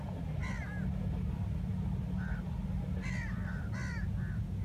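Crows cawing: about seven short, harsh calls, most of them bunched together in the second half, over a steady low rumble.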